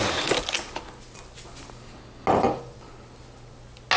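Cardboard whiskey presentation box being opened and handled, rustling, with knocks as the glass bottle and box are set on the granite countertop: the loudest knock about two and a half seconds in, another near the end.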